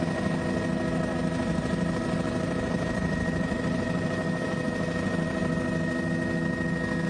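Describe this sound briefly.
Helicopter in flight heard from inside the cabin: the turbine engine's steady high whine over the low, even drone of the rotor.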